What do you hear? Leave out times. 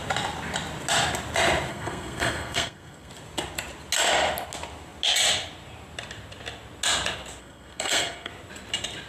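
Small screwdriver turning the height-adjustment screw on a metal recessed downlight housing.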